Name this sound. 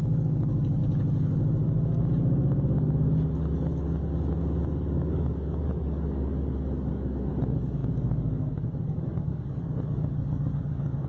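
car engine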